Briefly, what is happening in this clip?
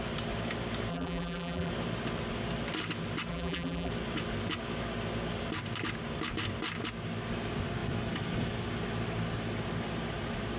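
A steady mechanical hum with several constant tones, overlaid by scattered sharp metallic clicks and taps of engine parts and hand tools being handled, several in quick clusters.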